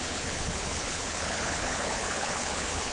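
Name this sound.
waterfall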